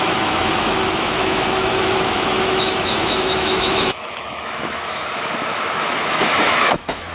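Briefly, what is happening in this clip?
A train running steadily with a held tone.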